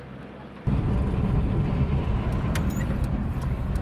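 Minibus engine running under way, heard loud from inside the cab, with light clicks and rattles over it. A quieter hum steps up suddenly to the full engine sound about a second in.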